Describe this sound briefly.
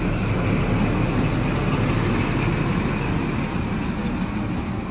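An XPT diesel passenger train passing at close range, its wheels clicking over the rail joints.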